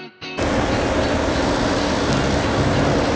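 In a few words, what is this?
bus engine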